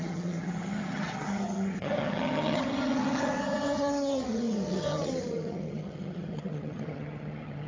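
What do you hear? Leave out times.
Endurance race car engines at racing speed.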